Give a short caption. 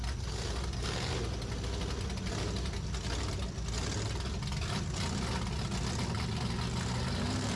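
A vehicle engine running, mostly steady.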